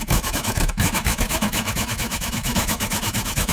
Sound effects > Objects / House appliances
Carrot being grated at three different speeds - slow, medium and fast. Recorded with Zoom H6 and SGH-6 Shotgun mic capsule.